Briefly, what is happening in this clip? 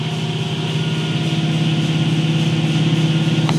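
Automatic car wash machinery heard from inside the car: motors hum steadily while cloth wash strips rub and slap across the hood and windshield.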